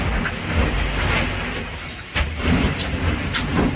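Plastic ball-pit balls rustling and clattering continuously as a child burrows and rummages through a deep pit of them, with a few sharper knocks and dull thumps of his body moving among them.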